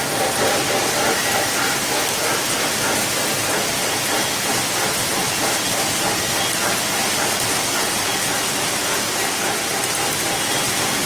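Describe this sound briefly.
O-gauge model of a Union Pacific Challenger steam locomotive running with its sound system on.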